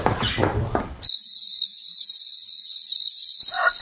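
After about a second and a half of noisy bustle, a cut brings in crickets chirping: a steady high-pitched trill that swells about twice a second, the usual sound of night. Near the end a rooster starts to crow loudly, marking the change to morning.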